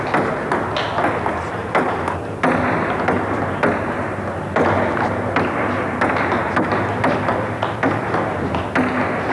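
Table tennis balls clicking off bats and tables in rallies at more than one table: sharp, irregular clicks, about two a second, over the low hum of a hall.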